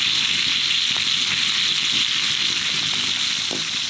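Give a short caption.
Thick steak sizzling hard in a hot frying pan over a wood fire, a steady loud hiss of searing fat and juices that swells several times as the meat is moved and turned onto its edge.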